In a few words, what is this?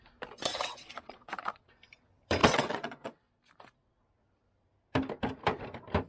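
cordless drill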